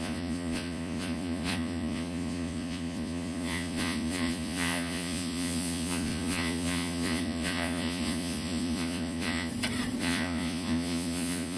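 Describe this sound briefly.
Egg fried rice sizzling on a flat iron griddle while two metal spatulas scrape, toss and clack against the plate in quick, irregular strokes.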